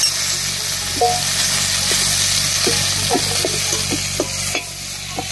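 Prawns sizzling in hot mustard oil in a metal kadai while a metal spatula scrapes and taps against the pan, lifting them out. There are scattered clicks and clinks, a few of which ring briefly.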